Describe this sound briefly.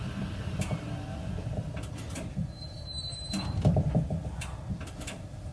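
JR West 225 series 5100 EMU motor car with a Toshiba IGBT VVVF inverter, heard from inside.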